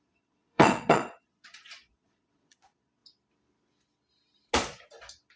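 A ceramic soup bowl with a metal spoon in it set down on a wooden counter: two sharp clinks close together about a second in, a few faint ticks, then another sharp clink with a smaller one just after near five seconds.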